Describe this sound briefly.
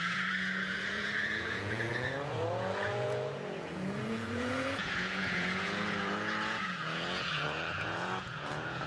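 Drift cars sliding through corners: tyres screeching continuously while the engines rev up and down over and over.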